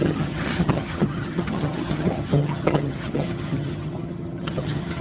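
Steady hum of a boat motor, with scattered short clicks and knocks as a spinning reel is cranked against a hooked coho salmon.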